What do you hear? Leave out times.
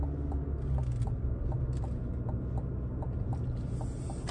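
The GMC Canyon Denali's 2.7-litre turbocharged four-cylinder engine heard from inside the cab as the truck drives off, a rough and loud steady low drone.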